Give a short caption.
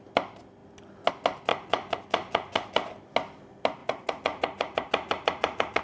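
Kitchen knife slicing a radish into thin rounds on a plastic chopping board: a couple of single cuts.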